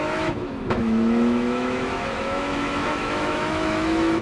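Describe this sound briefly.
Nissan R32 Skyline's turbocharged RB20 straight-six, running hard while drifting in the wet.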